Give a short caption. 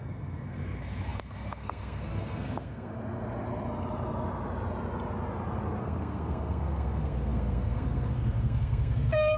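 1989 Dodge half-ton pickup's engine pulling away from a stop as its rebuilt automatic transmission upshifts: three shifts, taking off in first gear as it should.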